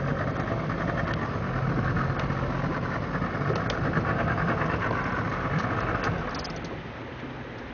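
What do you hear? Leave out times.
An engine running steadily as a low drone.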